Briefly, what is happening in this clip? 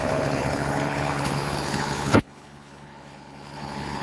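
Small two-stroke gas chainsaw engine running steadily.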